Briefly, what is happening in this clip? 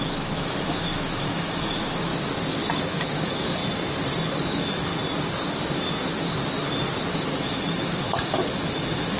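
Steady high-pitched trilling of night insects. A few sharp clinks cut through it.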